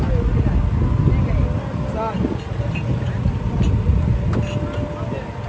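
Busy street ambience: a steady low rumble with snatches of voices, and a few light clinks as glasses are handled.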